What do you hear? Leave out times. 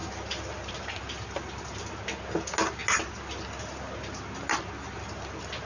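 A hand mixing a thick banana-and-flour batter in a steel bowl. It is faint, with a few sharp clicks against the bowl.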